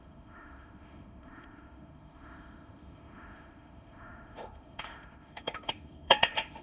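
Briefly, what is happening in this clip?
Wire hanging handle of an aluminium army mess tin clinking against the pot as it is fitted onto the brass side lugs.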